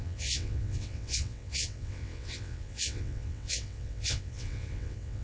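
Steel flint wheel of a Zippo fire-starting multi-tool being flicked against its flint: about eight quick, sharp rasps at uneven intervals. The wheel is being turned the wrong way, by his own account.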